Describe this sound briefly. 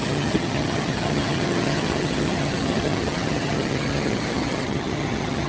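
Sea surf breaking and washing up a sandy beach: a steady rush of waves that swells and eases with each breaker.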